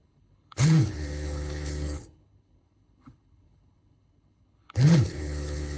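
A desoldering iron's vacuum pump switched on twice, each time for about a second and a half: a brief whine as it starts, then a steady buzz as it sucks molten solder out of circuit-board through-holes.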